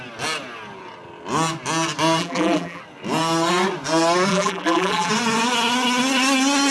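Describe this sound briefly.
Small two-stroke gas engine of a 1/5-scale RC short course truck, revving up and down over and over as it is driven hard.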